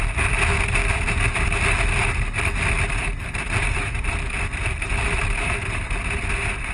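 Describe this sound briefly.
Steady rush of wind and road noise from a BMW R1200 GS boxer-twin motorcycle riding at highway speed, heard from the bike itself.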